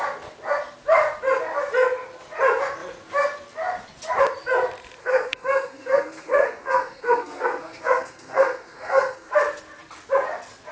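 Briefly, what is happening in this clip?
Puppy barking at play.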